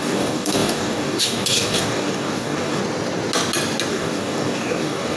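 Metal ladle clinking against a pot while stirring boiling chicken broth with potatoes and carrots: about five sharp clinks over a steady low hiss.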